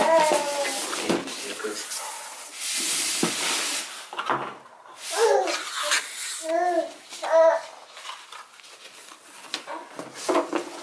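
A young child babbling in short, high-pitched vocal bursts, with soft rustling and handling of gift-wrap paper and ribbon between them.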